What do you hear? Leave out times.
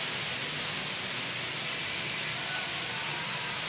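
Waterfall: a steady rush of water pouring down.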